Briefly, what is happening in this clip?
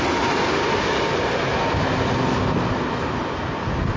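Jet airliner's engines passing low overhead.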